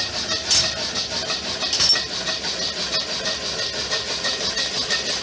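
Homemade Stirling engine generator running steadily on unlubricated PTFE lip seals, an even mechanical beat with each stroke. Two brief sharp clicks about one and two seconds in.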